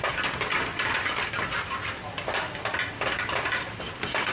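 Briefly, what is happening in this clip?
Metal spoon stirring curry in a frying pan, clinking and scraping against the pan in many quick knocks, over the steady noise of a busy commercial kitchen's gas range.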